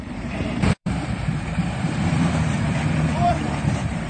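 4x4 engines revving hard under load with wheels spinning in mud and slush, as one off-roader pulls a stuck SUV out on a tow strap. The sound drops out for an instant about a second in.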